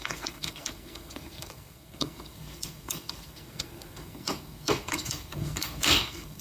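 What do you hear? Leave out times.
Small plastic clicks and taps as fingers fit a microswitch and its connectors into a coffee machine's plastic door-switch holder.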